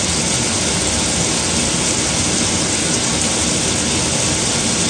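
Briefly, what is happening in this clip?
KitchenAid Superba KAWS850LT1 top-load washing machine filling: water pours into the tub of clothes with a steady hiss.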